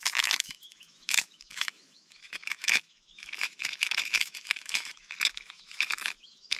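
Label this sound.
rustling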